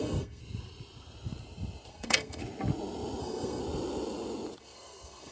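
A cobra hissing in two long, breathy exhalations, with low knocks and one sharp click between them.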